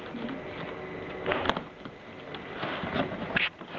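Cardboard shipping carton being pulled open by hand: a rustling, scraping noise of the flaps and tape, with a couple of sharper rips about one and a half seconds in and near the end.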